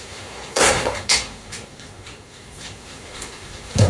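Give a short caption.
Kitchen handling sounds: a series of sharp knocks and thuds from cupboard doors and items being moved.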